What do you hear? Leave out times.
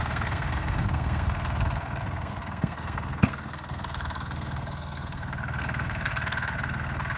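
Sears garden tractor's 6 hp single-cylinder diesel engine running steadily under load while plowing snow, with a few sharp knocks along the way.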